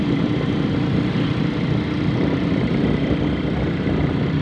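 A motor vehicle's engine running steadily at an even pitch.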